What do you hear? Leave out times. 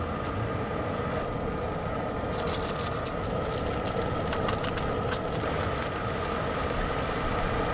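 Steady rushing noise of a small portable gas stove burning under a mess tin, mixed with wind and hail beating on the tent.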